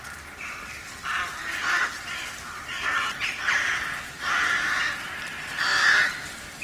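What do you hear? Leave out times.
Crows cawing.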